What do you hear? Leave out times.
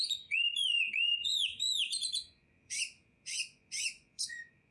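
Oriental magpie-robin singing vigorously: a rapid, unbroken stream of loud, sharp whistled notes and chirps.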